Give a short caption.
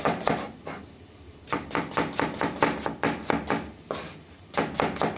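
Chef's knife slicing onions on a cutting board.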